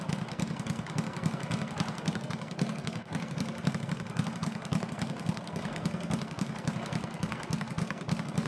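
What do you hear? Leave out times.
Leather speed bag hit in a fast, unbroken rhythm, drumming rapidly against its rebound board.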